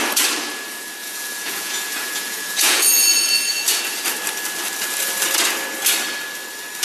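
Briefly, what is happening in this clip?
Workshop assembly noise: irregular metal knocks and clanks from work on a diesel generator set's radiator, over a steady high whine.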